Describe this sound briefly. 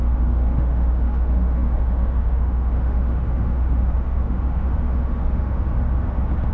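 Steady car road noise from inside the cabin on a busy highway: engine and tyre rumble with surrounding traffic.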